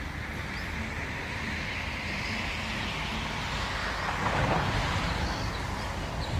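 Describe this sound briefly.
Outdoor background noise.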